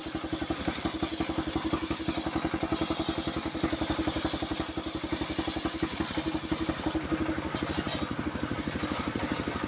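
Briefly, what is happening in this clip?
Portable circular sawmill driven by a 28-horsepower diesel engine, running steadily under load while the blade rips planks from a log.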